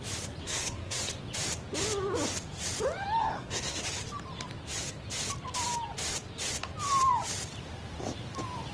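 A kitten mewing several times, short calls that slide up and down in pitch, over a faint rasping repeated about three times a second that stops near the end.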